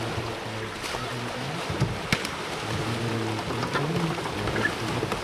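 Kayak polo play on turbulent water: a steady rushing and splashing of churned water, with men's voices calling out and a couple of sharp knocks of paddles striking about one and a half seconds in.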